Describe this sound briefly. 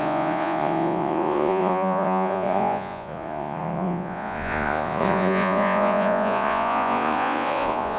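Historic racing cars, among them a Lancia 037 rally car and a Lotus Cortina, passing one after another at full throttle. Engine pitch climbs through each gear and drops at the shifts, and at times several engines overlap.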